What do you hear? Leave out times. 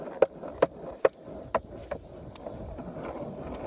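Skateboard wheels rolling on concrete pavement, a steady rumble.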